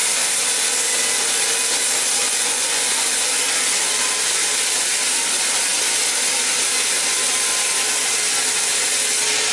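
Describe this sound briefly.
Large sawmill band saw ripping lengthwise through a huge mahogany log: steady, loud sawing noise.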